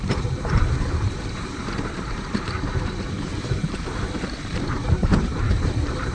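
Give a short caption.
Mountain bike ridden fast along dirt forest singletrack: wind buffeting the camera microphone.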